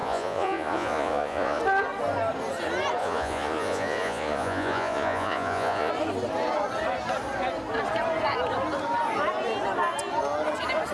In the beach - Happy New Year!
1 January, ~01:00